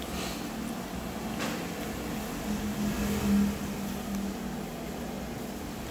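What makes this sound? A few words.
background hum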